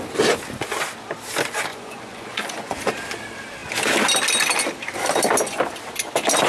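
Cardboard box of a 2-ton Maasdam Pow'R-Pull come-along being handled and opened, with knocks and rustling, then the steel come-along and its hooks and cable clinking and rattling as it is lifted out of the box, in two clattering spells from about three and a half seconds in.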